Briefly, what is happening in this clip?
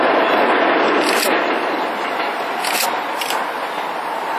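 Korail Mugunghwa passenger train running on the rails.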